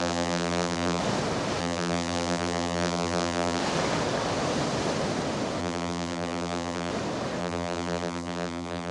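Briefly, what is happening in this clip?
Geyser erupting: a steady rush of splashing water and venting steam that swells and eases a little, with some wind on the microphone.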